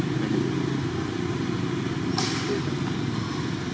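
Steady low engine rumble, with a single sharp click about two and a half seconds in.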